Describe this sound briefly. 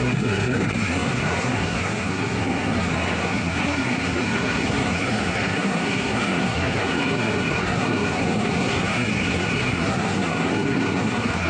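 Steady, loud drone of heavy machinery with a constant high whine over a low rumble.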